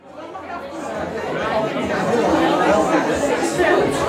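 Audience chatter: many voices talking at once, fading in from silence over the first second or so.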